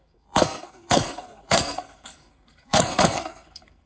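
Five handgun shots on an outdoor range, each with a short echo. The first three come about half a second apart, then after a pause of about a second two more follow in quick succession.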